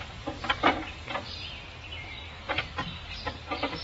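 Short metallic knocks and clanks of a pry bar working a Volvo Penta 5.7 marine engine off its drive-shaft splines, coming in two bunches about a second in and near the end. Birds chirp faintly.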